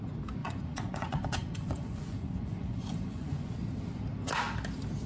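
Small plastic clicks and taps of a baby car mirror's strap clips being handled, then one sharp plastic snap about four seconds in as a clip clicks into the back of the mirror.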